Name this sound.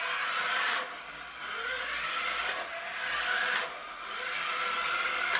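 toy car motor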